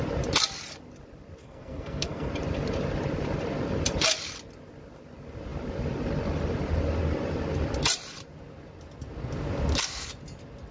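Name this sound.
power ratchet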